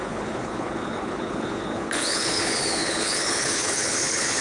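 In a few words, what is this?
angle grinder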